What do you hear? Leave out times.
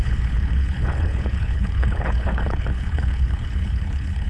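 Wind buffeting the microphone of a camera riding along on a road bike, a steady low rumble with scattered clicks and rattles.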